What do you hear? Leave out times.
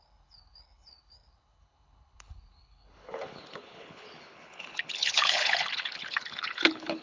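Split kindling burning in two small steel and titanium twig stoves: scattered sharp pops and crackles, with a bird singing in high repeated warbles.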